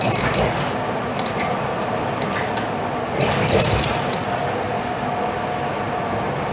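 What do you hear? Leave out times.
Interior of a Scania K320UB city bus at cruising speed: a steady engine and road hum, broken a few times by short bursts of rattling and clinking from loose fittings as the bus rides over the road.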